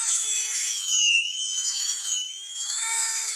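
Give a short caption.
High-speed rotary tool with a small abrasive attachment grinding a spring-steel cleaver blade: a steady motor whine that sags in pitch as the abrasive bites, with gritty bursts of grinding.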